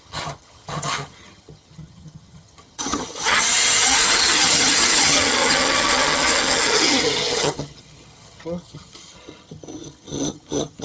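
Power drill boring a hole into a small wooden box for about five seconds, its motor whine wavering in pitch as the bit cuts, then stopping sharply. A few knocks before it and light clicks after it come from the wooden pieces being handled.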